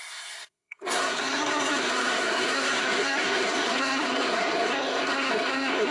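A power drill boring into a metal shaft, running steadily. About a second and a half in the sound cuts out briefly, then a lathe drilling into the metal with a twist bit runs much louder and steady.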